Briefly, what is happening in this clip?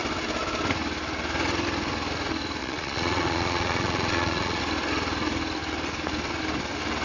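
Royal Enfield Bullet 500's single-cylinder four-stroke engine pulling the bike along on the road, with a few brief drops in level early on. It runs without banging or popping on the overrun, its exhaust sealed at the cylinder head.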